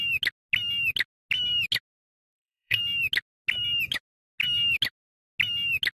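Ashy tailorbird (prenjak kepala merah) calling: eight loud, clear half-second whistled notes, each held on one pitch and ending in a quick upward flick, three in a row, a short pause, then five more.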